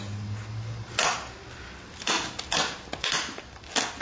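Sharp stone-on-flint clicks as a hammerstone works the edge of a flint Clovis preform, preparing a striking platform. There are about six irregular clicks: one about a second in, and the rest bunched near the end.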